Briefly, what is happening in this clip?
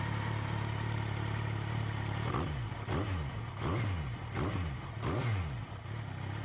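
Kawasaki Z1000 inline-four running through a twin-silencer Laser GP aftermarket exhaust, idling steadily.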